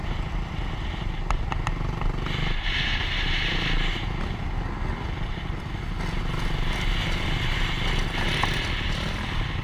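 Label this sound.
motorcycle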